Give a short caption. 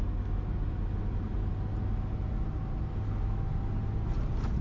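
Steady low drone of a motor vehicle on the move, its engine and road noise running without a break.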